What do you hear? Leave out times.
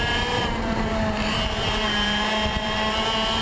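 Two-stroke racing kart engine heard onboard, its pitch climbing under acceleration and dropping as the throttle is lifted for corners, over and over. The sound breaks off abruptly a few times where one clip jumps to the next.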